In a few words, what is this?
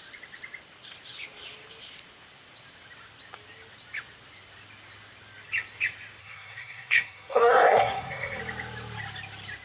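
elephant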